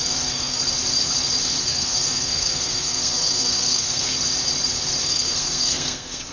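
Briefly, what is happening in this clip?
A tap running into a sink for hand washing.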